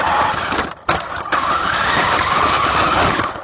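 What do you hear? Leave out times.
Open-top vehicle driving, with wind buffeting and road noise in an uneven rush over the engine. The engine or drivetrain whine rises in pitch several times as the vehicle picks up speed.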